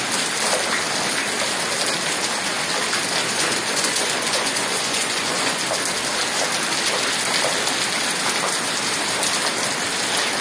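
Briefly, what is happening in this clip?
Steady rain falling, an even hiss of rain with many small drop ticks through it, unchanging throughout.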